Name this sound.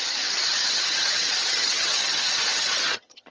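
circular saw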